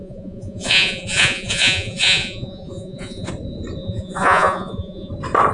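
Small knife chopping garlic cloves on a wooden cutting board: four sharp knocks in quick succession about half a second in, then a few lighter ticks and two more knocks near the end.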